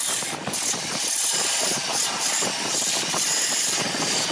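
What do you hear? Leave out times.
Lathe turning tool cutting a spinning piece of grapefruit wood, a continuous scraping hiss of shavings being peeled off, broken by many brief drops.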